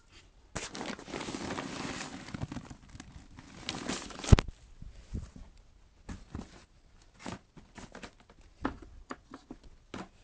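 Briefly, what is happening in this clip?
Paper dust bag of a Numatic vacuum cleaner crinkling and rustling as it is handled.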